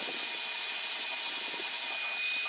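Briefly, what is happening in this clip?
Corded power tool spinning a bristle brush head against a shoe insole.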